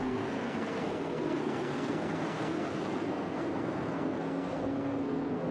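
A pack of dirt-track race trucks running at speed around the oval, several engines at once, their pitches rising and falling as they pass.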